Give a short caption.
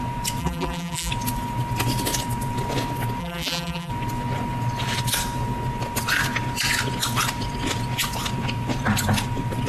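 Close-miked chewing with irregular wet mouth clicks and smacks, over a faint steady electrical hum.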